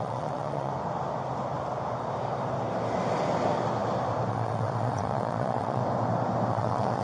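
Steady outdoor vehicle noise: a low engine hum under a wash of traffic noise, growing a little louder about halfway through.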